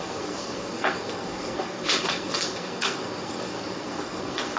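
Motorized display turntable running, with a faint steady high-pitched whine over hiss and about a dozen light, irregular clicks and ticks, several in quick succession in the middle and a cluster near the end.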